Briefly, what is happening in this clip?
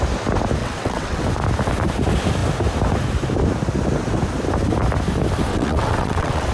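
Ocean surf washing onto a sandy beach.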